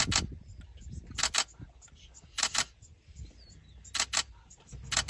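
Camera shutter firing shot after shot, each shot a quick double click, about five shots spaced a second or so apart, typical of a single-lens reflex camera.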